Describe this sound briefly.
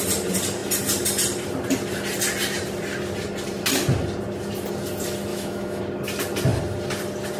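Scattered clicks, knocks and light clatter of cleaning tools being handled during floor cleaning.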